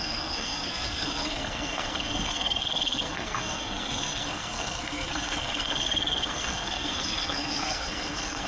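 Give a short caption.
Night chorus of small calling animals.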